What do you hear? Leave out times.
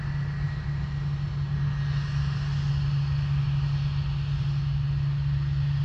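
Airbus A320's twin jet engines running at low power as the airliner rolls slowly along the runway: a steady low hum with a thin high whine over it.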